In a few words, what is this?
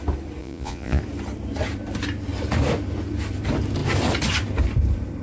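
thumps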